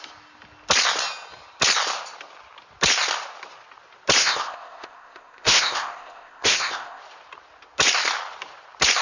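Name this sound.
carbine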